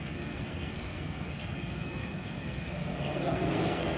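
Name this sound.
machine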